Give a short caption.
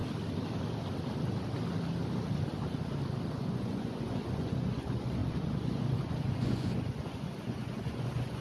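A car's front tyre ploughing through floodwater on a road, throwing up a steady rushing splash of spray, with the car's engine humming underneath.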